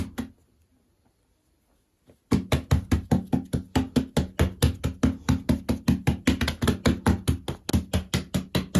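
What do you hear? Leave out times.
Hands rapidly patting and pressing bazlama dough flat against a wooden board.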